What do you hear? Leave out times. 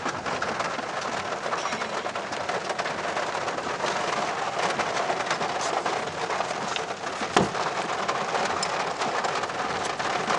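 Rain on the windscreen and roof of a 4WD, heard from inside the cab while it drives, with a steady low vehicle rumble beneath.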